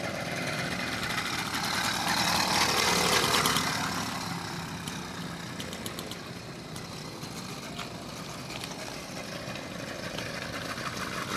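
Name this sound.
motorized bicycle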